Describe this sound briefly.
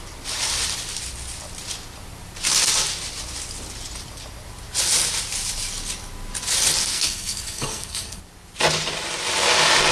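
Dry, charred matchsticks rustling and crunching as handfuls are dropped onto a heap, in uneven swells.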